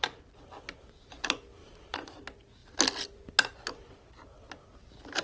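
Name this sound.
wrench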